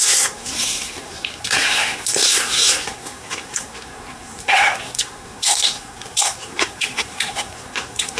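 Crunchy bites and chewing of a raw green chili pepper: loud crisp crunches, the loudest right at the start, then a quick run of short crunchy clicks near the end as it is chewed.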